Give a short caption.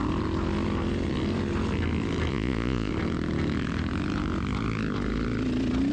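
250 cc enduro motorcycle engine running close-up under the rider.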